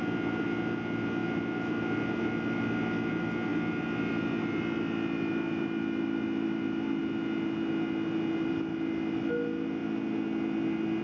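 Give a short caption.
Boeing 747 jet engines heard from inside the passenger cabin during the climb after takeoff.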